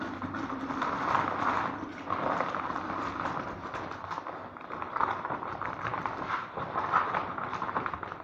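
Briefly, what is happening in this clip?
Calcium powder pouring from a plastic sack into a plastic bucket of water: a steady hiss with the sack rustling and crinkling, swelling and easing as the pour shifts.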